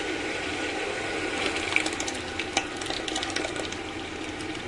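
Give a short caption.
Hot oil and yogurt masala sizzling and bubbling steadily in a metal pan as a wet ground cashew-and-onion paste goes in.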